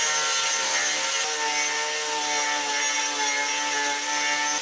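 Angle grinder fitted with an Arbortech TURBO Plane carving disc, running and shaping walnut: a faint, steady whirring hum with a light hiss.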